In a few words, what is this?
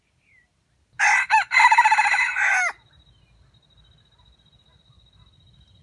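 rooster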